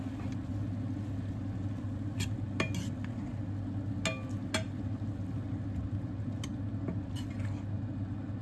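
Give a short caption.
Squid and bean sprouts being stir-fried in a stainless steel pot.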